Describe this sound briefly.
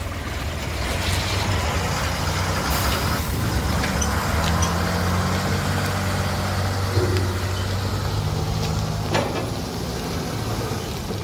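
Heavy diesel engine running, a steady low drone whose pitch shifts now and then, with a couple of sharp knocks.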